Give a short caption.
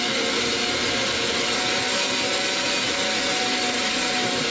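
Parkside portable metal band saw running under load, its blade cutting through a rusty steel bar: a steady motor whine over the blade's rasp.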